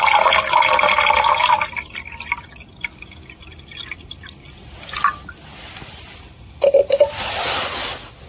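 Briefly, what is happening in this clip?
Liquid poured into a glass beaker of green acid solution, splashing and fizzing.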